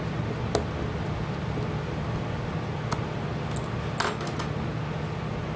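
A few light, sharp clicks from a small screwdriver working a tiny screw on a potentiometer fitted into a 3D-printed plastic bracket, over a steady low hiss. The clicks come singly about a second in and again around three seconds, then as a short cluster a little after four seconds.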